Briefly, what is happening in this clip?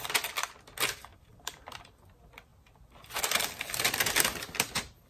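Close handling noise from hands working a gingerbread house and its small candy figures.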